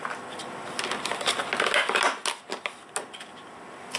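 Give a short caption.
Clear plastic blister packaging of a pair of RAM modules being opened and handled: an irregular run of plastic crackles, crinkles and clicks.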